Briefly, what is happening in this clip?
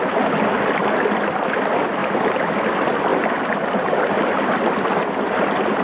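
Small shallow stream running over and around rocks, a steady babble of flowing water.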